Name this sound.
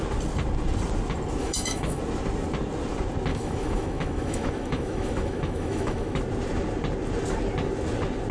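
forge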